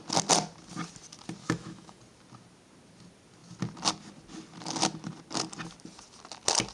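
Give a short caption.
MF8 Gigaminx plastic puzzle pieces clicking and clattering as its faces are twisted in quick runs of turns.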